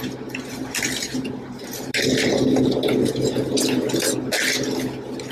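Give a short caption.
Seasoned flour and cornstarch being mixed by hand in a bowl: irregular swishing and rubbing strokes, with the hand brushing and scraping against the bowl's side.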